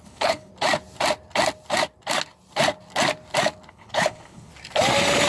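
Power drill with a spade bit boring into a dried gourd's shell. The drill runs in short bursts, about three a second, then about four and a half seconds in it is held on and runs steadily as the bit cuts through.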